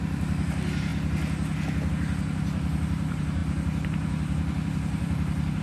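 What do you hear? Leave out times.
Steady low mechanical hum, like a motor or engine running without a break, with a faint regular throb; a few brief faint squeaks and clicks sound over it.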